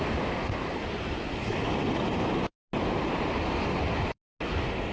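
Steady rush of sea surf breaking on the beach, heard through a phone's built-in microphone. The audio cuts out completely twice for a moment near the middle.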